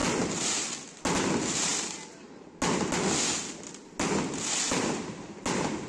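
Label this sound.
firecrackers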